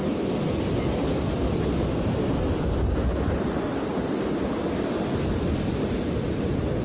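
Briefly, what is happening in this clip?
Rough surf washing onto a sandy beach in a steady roar.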